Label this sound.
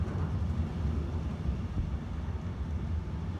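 train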